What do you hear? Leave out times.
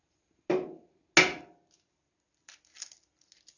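A few scattered knocks and clicks.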